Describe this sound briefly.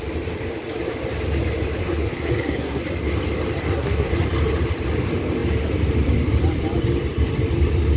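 Thai ordinary passenger train pulling out of the station: a steady low rumble of the coaches rolling past and the drone of the hauling Hitachi diesel-electric locomotive, growing gradually louder.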